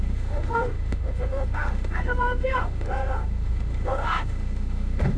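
A car engine idling with a steady low rumble under several raised voices talking. One sharp bang, like a car door slamming, comes about five seconds in.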